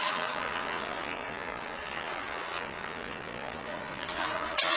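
Ice rink ambience as hockey players skate: a steady wash of noise with faint distant voices. Two sharp knocks, one just after the start and one near the end, each trail off in a short echo.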